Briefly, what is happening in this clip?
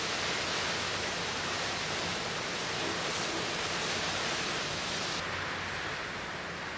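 Steady rush of wind and sea water around the passenger/cargo ship Yuri Maru under way, with a faint low engine hum beneath.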